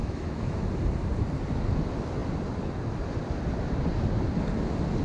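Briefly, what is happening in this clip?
Ocean surf breaking and washing up the beach, a steady rushing, with wind buffeting the microphone.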